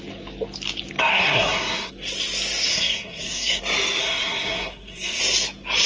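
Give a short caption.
Mukbang eating sounds: a man sucking and slurping soft braised goat-head meat and skin off his fingers, with wet chewing. The slurps come in about five hissy bursts.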